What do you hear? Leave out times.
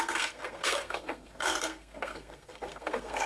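Baba Yaga's rough, throaty vocal noises: a string of short cries and grunts.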